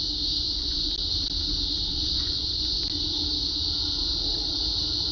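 Cicadas singing: a steady high-pitched drone that holds without a break, over a low rumble.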